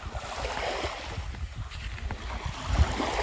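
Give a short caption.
Small waves lapping on a sandy shore in soft, irregular washes, with a low wind rumble on the microphone underneath.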